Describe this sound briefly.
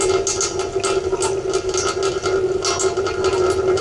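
Thin stream of tap water running into a stainless-steel sink basin, with many small irregular ticks and splashes over a steady hum.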